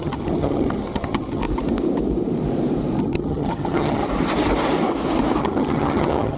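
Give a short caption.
Steady rushing noise of a snowboard run: the board sliding and scraping over packed snow, with wind rushing on the helmet-mounted camera's microphone.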